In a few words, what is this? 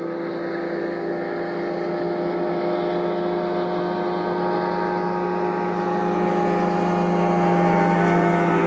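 boat engine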